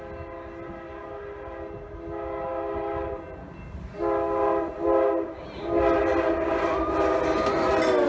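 Amtrak passenger locomotive's multi-note air horn sounding four times as the train approaches: a long blast, a shorter one, a short one, then a final long blast whose pitch drops as the locomotive passes. The long-long-short-long pattern is the grade-crossing warning. Each blast is louder as the train nears, and wheel and rail noise rise near the end.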